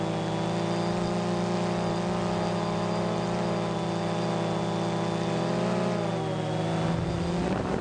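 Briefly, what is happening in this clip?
A camera drone's electric motors and propellers hum steadily at one pitch.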